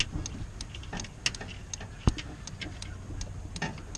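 Scattered light clicks and taps at uneven intervals, one sharper click a little past two seconds in, over a faint steady low hum.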